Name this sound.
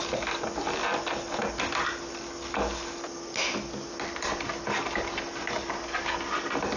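hammer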